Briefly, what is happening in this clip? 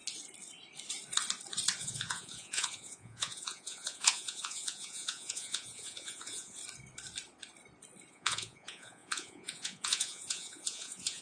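Fingers kneading and pinching sticky slime in a small plastic cup: irregular quick sticky clicks and crackles, some louder snaps among them.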